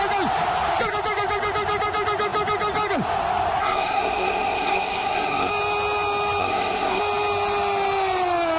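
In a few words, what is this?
commentator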